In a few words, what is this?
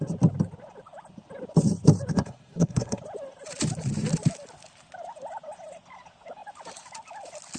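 plastic sheeting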